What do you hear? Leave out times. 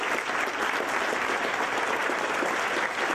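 Large audience giving a standing ovation: dense, steady clapping from many hands.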